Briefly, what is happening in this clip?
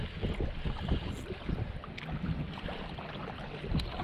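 Wind buffeting the microphone in an uneven low rumble, over small waves lapping at a sandy shoreline, with scattered light clicks.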